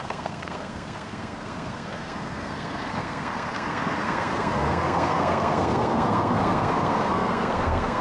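A car driving past close by: its noise swells over several seconds, peaks about two-thirds of the way through and fades again.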